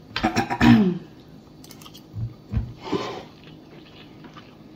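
Mouth sounds of a man eating a spoonful of rice and grilled fish: a bite taken with a short throaty sound just under a second in, then quiet chewing and a breath about three seconds in.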